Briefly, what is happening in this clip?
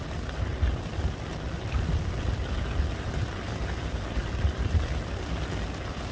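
Steady heavy rain splashing into a puddle on the ground.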